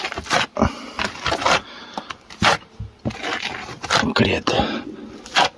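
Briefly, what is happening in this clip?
Hand trowel scraping wet plaster mix out of a plastic bucket and pressing and smoothing it onto a masonry wall base, in irregular short scrapes and taps.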